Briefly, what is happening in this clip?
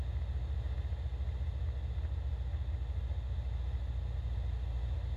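Engine and propeller of a Czech SportCruiser light aircraft.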